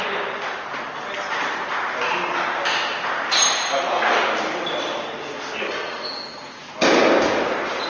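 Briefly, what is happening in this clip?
Table tennis ball clicking off bats and the table in rallies of quick hits, with short pauses between points.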